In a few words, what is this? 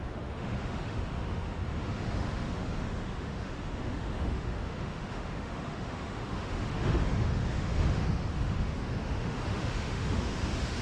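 ocean waves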